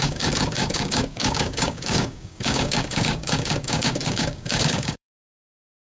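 Typewriter typing, a fast run of keystroke clacks with a brief pause about halfway through, stopping about three-quarters of a second before the end.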